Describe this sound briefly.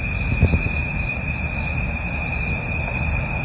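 Steady chorus of night insects singing in several high pitches at once, with scattered short knocks and clicks.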